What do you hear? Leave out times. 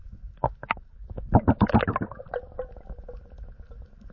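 Underwater sound along a coral reef: scattered sharp clicks and crackles over a low rumble.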